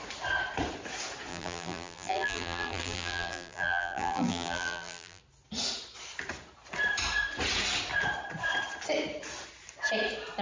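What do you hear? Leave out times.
Irregular knocks and thumps of movement on foam floor mats as the trainer and puppy shift about, with short high squeaks in runs of three or four.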